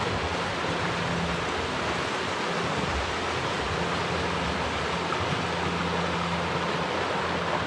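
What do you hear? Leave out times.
Oak Creek's water rushing steadily over rocks, an even hiss of running water.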